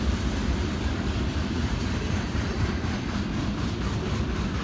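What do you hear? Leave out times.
Union Pacific freight cars rolling past on the rails, a steady rumble with wheels clicking over the rail joints.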